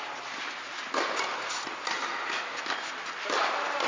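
Tennis rally: a loud, sharp racket strike on the ball as the serve is hit right at the start, then several more sharp pops from racket hits and ball bounces over the next few seconds.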